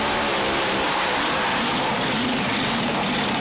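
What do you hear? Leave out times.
Mini Rod pulling tractor's engine running at full throttle under load, very loud.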